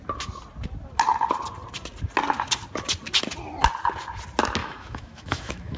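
Pickleball rally: a run of sharp pops as paddles strike the hollow plastic ball, the loudest about three and a half seconds in, with wind rumbling on the microphone.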